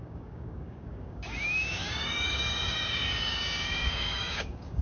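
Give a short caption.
Electric drill whining in repeated runs.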